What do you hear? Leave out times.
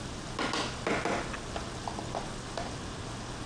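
Crinkle-cut french fries frying in hot oil, a steady sizzle throughout.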